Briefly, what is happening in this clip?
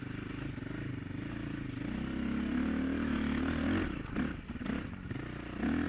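Off-road dirt bike engine running under load, the revs rising and falling as the throttle is worked.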